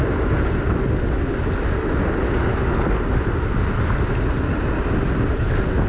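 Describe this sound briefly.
Wind rushing over an action camera's microphone while riding an electric moped, with tyre and road noise underneath.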